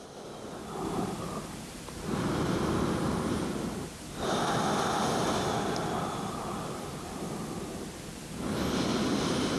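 A woman breathing slowly and deeply, several long breaths in and out, the loudest about halfway through.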